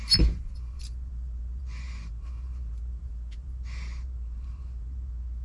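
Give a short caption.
Pliers and a small metal tool clicking and clinking against small metal and plastic parts: a few sharp clicks.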